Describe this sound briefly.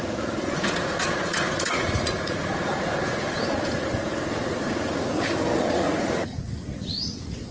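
Scattered metallic clicks and ticks as bicycle parts are handled and fitted at the rear wheel hub, over a steady mechanical hum like an engine running.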